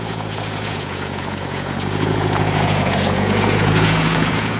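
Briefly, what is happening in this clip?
Mercedes-Benz C-Class All-Terrain's four-cylinder engine running steadily as the car drives along a dirt track, with tyre noise on the dirt and leaves.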